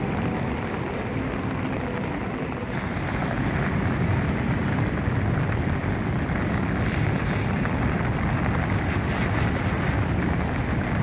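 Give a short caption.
Steady rain falling on wet pavement and water, a constant hiss with no distinct events.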